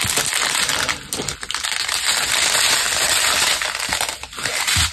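Small plastic bags of diamond painting drills crinkling as they are handled and counted, with a single sharp click near the end.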